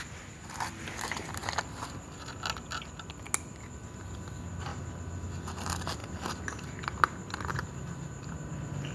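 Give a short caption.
A cat crunching dry kibble from a plastic container, with scattered sharp clicks and crackles.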